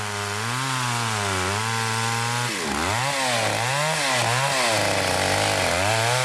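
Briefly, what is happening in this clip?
Chainsaw running, its engine pitch rising and falling as it is revved.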